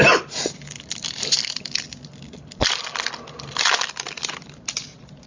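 Foil wrapper of an Upper Deck hockey card pack crinkling and tearing as it is opened by hand, in a string of crackly bursts, with a sharp snap about two and a half seconds in.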